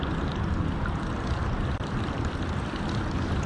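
Steady open-air river ambience: a low, even rumble with a light hiss and a few faint ticks.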